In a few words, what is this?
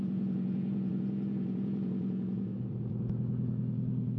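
car engine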